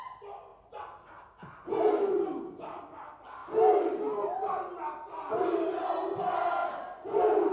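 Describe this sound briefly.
A group of men performing a haka.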